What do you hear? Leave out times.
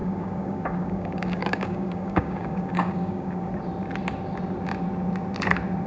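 Paper and tape mold being peeled and torn off a cast green resin knife handle: irregular crackling and sharp clicks.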